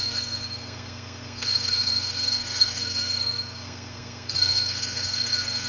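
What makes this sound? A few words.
altar bell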